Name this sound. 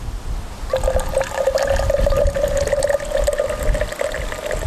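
pouring liquid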